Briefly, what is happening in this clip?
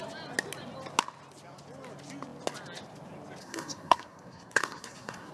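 Pickleball rallies: paddles striking the plastic ball in sharp, hollow pops at irregular intervals, sometimes two or three in quick succession, with voices chattering in the background.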